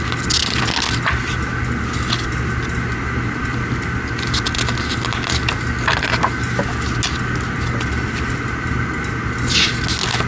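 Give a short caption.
Pages of a glossy CD photo booklet being turned by hand.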